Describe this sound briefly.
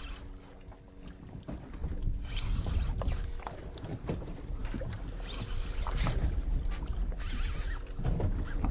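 Wind buffeting the microphone on an open boat at sea.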